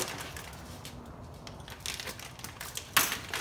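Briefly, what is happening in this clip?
Packaging being handled and opened by hand: a small cardboard box and plastic bags of parts crinkling and rustling.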